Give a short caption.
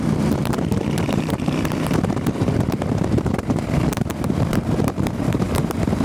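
Cruiser motorcycle running steadily at motorway speed, its engine drone mixed with wind buffeting the microphone.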